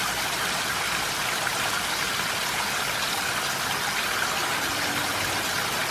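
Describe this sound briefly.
A flowing stream: steady rushing and trickling water with an even, unbroken level.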